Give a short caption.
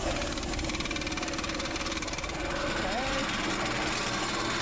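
Oat seed pouring from an overhead spout into a spreader hopper, over machinery running steadily.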